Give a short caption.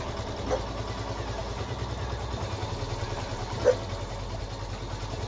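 Yamaha FZ motorcycle engine idling steadily with an even pulse.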